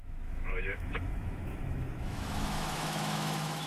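Engine and road rumble inside a moving vehicle's cabin, with a brief voice and a click about a second in. A little past halfway it changes to a steady hiss over a low engine hum.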